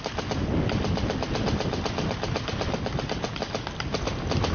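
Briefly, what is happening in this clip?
Dye DM4 electropneumatic paintball marker firing in long, fast strings of shots.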